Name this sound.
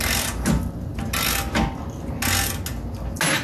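ratchet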